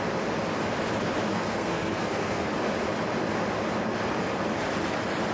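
Steady, even rushing noise with no separate sounds standing out.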